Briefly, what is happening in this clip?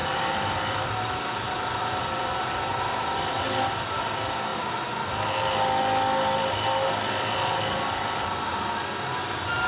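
CNC milling machine cutting solid steel under flood coolant: a steady spindle and cutter whine over the splash of coolant, its pitch strengthening now and then as the cutter works along the part.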